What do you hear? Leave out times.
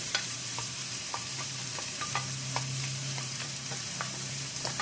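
Chopped onions sizzling in hot coconut oil in a pan as they brown, stirred with a spoon that clicks against the pan now and then.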